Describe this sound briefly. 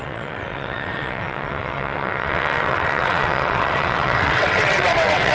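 easyJet Airbus A320-family jet airliner on final approach with gear down, passing low overhead.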